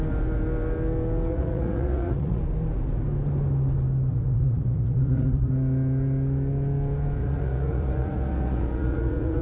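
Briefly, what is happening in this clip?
Mazda Miata race car's four-cylinder engine heard from inside the stripped cabin, its pitch climbing steadily under full throttle.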